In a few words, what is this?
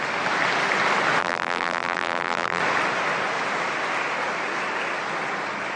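crowd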